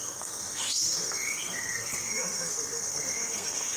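Tropical rainforest ambience: a steady high-pitched insect chorus with scattered bird calls, and one loud rising call about a second in.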